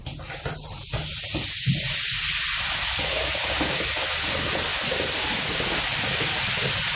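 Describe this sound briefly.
Baking soda fizzing as it reacts with vinegar and water in a stainless steel bowl, foam rising.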